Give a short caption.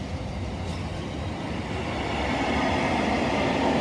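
Container wagons of a freight train rolling past.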